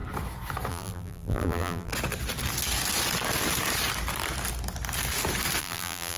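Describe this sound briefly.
Tissue paper crinkling and rustling, together with the cloth of a cotton dust bag, as a packed designer handbag is unwrapped from its box.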